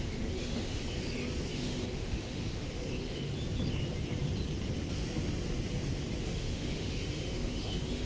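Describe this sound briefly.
Outdoor park ambience: scattered short bird chirps over a steady low rumble, with a faint steady hum underneath.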